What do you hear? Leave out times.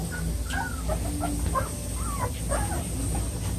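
Three-week-old Labrador puppies squeaking and whining.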